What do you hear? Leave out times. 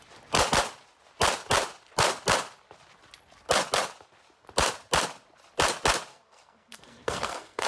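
A CZ semi-automatic pistol fired in fast strings on an IPSC competition stage: sharp shots in quick pairs and clusters of two to five, with short breaks between the strings.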